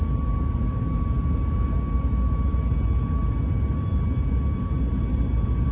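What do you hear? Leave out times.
Airliner cabin noise on the takeoff roll: engines at takeoff power with a deep, steady rumble from the runway and a thin steady high engine tone.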